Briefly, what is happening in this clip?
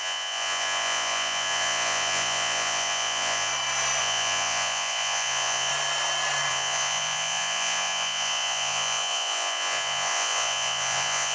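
Dual-action polisher with a foam pad switching on.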